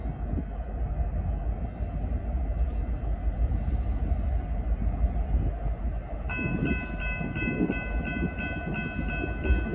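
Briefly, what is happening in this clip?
Diesel locomotive of an approaching Kansas City Southern grain train, its engine and wheels rumbling low.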